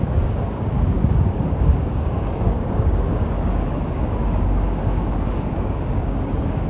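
City street traffic noise: cars running nearby, with low wind rumble on the microphone.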